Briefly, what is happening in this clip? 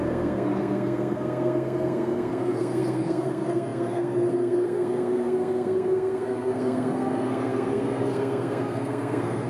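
New Flyer D40LF diesel city bus heard from inside while driving at speed.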